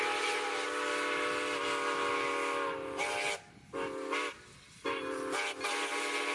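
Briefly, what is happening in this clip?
Steam whistle of Santa Fe #3415, a 1919 Baldwin 4-6-2 Pacific locomotive.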